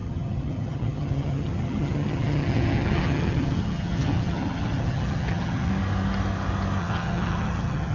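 A motor vehicle running close by: a steady low engine hum that swells to its loudest about halfway through and eases off toward the end.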